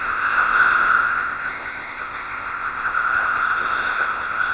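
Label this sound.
sea waves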